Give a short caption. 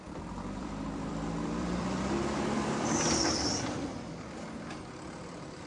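JCB 3DX backhoe loader's diesel engine revving up under load and dropping back, again and again, as the machine works.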